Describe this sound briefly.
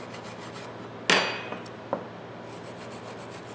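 Small brass wire brush scrubbing rapidly back and forth over the jaw of old steel pliers, a steady scratchy rasp. The brush is working into the crevices between the jaw teeth that steel wool can't reach.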